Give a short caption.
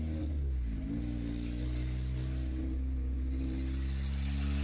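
Peugeot 206 engine running with its exhaust straight off the manifold, very loud with a deep drone, heard from inside the cabin while driving slowly.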